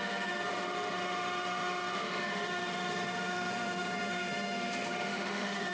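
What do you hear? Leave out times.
Mattison surface grinder running under power: a steady hum and whine of many held tones from its electric motors and hydraulic power unit.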